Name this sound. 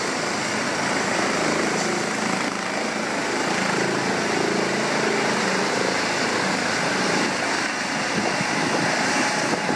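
helicopter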